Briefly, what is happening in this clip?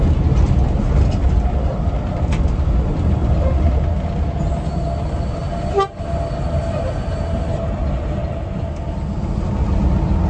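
Mercedes-Benz OH 1626 coach at highway speed, heard from the cab: the rear-mounted six-cylinder diesel and road noise make a steady low rumble.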